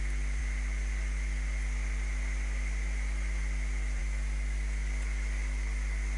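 Steady electrical mains hum with a faint hiss, the recording's own background noise, and a faint click near the end.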